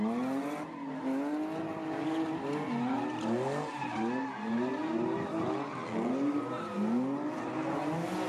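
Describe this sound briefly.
A car doing donuts.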